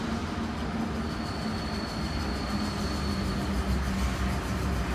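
RER B commuter train pulling into an underground station, a steady rumble and hum with a thin high whine from about a second in for a couple of seconds.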